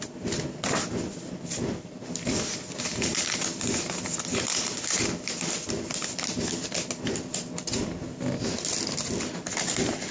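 A sheet of paper rustling and crinkling as it is folded and creased by hand, with many irregular little crackles and taps.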